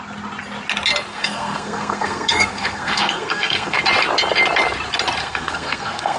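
Manual chain hoist being worked: irregular clicking of its ratchet pawl and rattling chain links, starting about half a second in.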